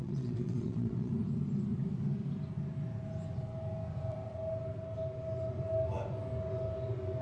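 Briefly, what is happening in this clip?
Beatless intro of an electro track.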